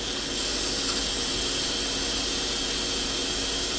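Steady background hiss with a few faint steady tones: the recording's noise floor, with no distinct sound event.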